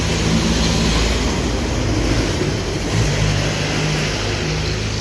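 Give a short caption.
Road traffic.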